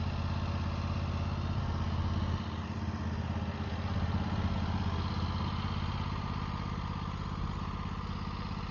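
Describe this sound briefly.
Engine of a 2017 Hustler 52-inch zero-turn mower running steadily.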